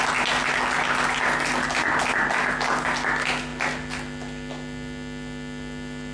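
Small audience applauding, the clapping dying away about three and a half seconds in and leaving a faint steady electrical hum.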